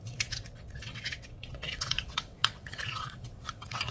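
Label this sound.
slime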